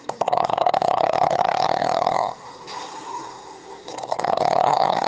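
A pug snoring in its sleep: two long fluttering snores, the first starting just under half a second in and the second near the end, with a quieter steady tone between them.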